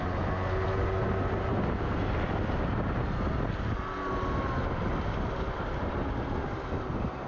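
Yamaha Vino scooter's engine running while riding, with wind noise on the microphone. The engine and loudness ease off near the end as the scooter slows.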